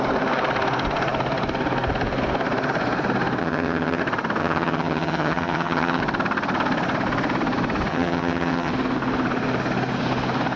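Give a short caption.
Westland Sea King helicopter flying low and hovering: the loud, steady running of its rotors and turbine engines.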